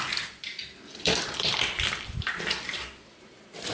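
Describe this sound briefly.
Clear fishbowl slime, packed with beads and gems, being pressed and kneaded by hand: irregular wet crunching and crackling in quick clusters, with short pauses between presses.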